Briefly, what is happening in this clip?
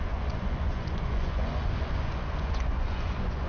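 Steady outdoor background noise dominated by a low rumble, with distant city traffic.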